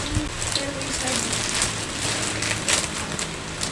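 Plastic courier mailer bag rustling and crinkling, with irregular small crackles as it is handled and opened.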